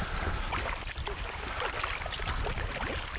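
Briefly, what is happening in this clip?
Water splashing and lapping around a sea kayak as it is paddled, with irregular small splashes from the paddle blades. Wind rumbles on the microphone in gusts.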